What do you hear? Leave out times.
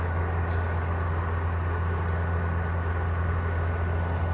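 Steady low hum with an even hiss above it and a faint high tone, unchanging throughout, typical of an overhead high-voltage power line in damp air.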